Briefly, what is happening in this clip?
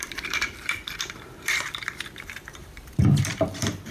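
Handling noise of a plastic-and-metal camera grip rig being fitted together by hand: scattered small clicks, taps and light scraping.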